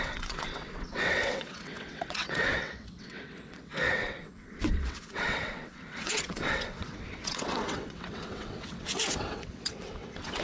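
A rope climber's heavy, labouring breath, one loud breath about every second and a half, from the hard effort of a frog-system ascent. A few sharp metallic clinks of climbing hardware come in between.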